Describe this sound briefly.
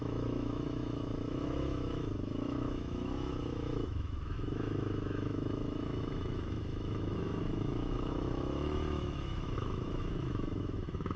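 Sport ATV engine running steadily, a continuous low pulsing note with no clear revving.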